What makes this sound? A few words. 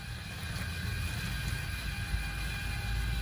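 popcorn machine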